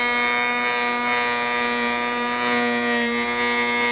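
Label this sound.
router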